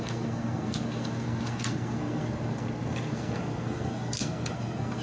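Scattered small clicks and ticks from a plastic spudger and fingers prying an antenna cable free along the top edge of a MacBook Air's case, with one louder click about four seconds in. A steady low hum runs underneath.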